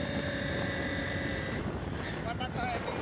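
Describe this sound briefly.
Motorcycle riding steadily along a road, its engine and wind noise on the microphone running together throughout, with a voice heard briefly at moments.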